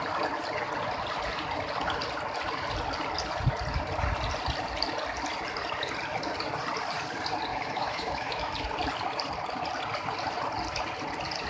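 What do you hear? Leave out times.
Shallow mountain river water trickling and flowing over stones, a steady rush.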